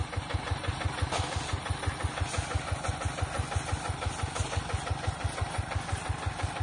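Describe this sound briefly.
The small engine of a homemade rice cutter built from a walk-behind hand tiller, idling with a steady, even chug.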